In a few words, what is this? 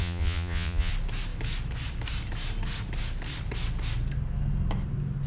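hair rubbing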